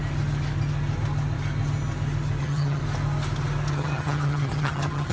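John Deere 6170R tractor's 6.8-litre six-cylinder diesel running steadily at constant speed, heard from inside the cab, with a few faint clicks about three to five seconds in.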